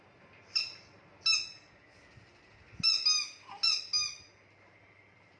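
Squeaky rubber dinosaur toys squeezed, giving about six short, high squeaks at the same pitch, each dropping slightly at the end. The squeaks come one at a time at first and then in quicker pairs.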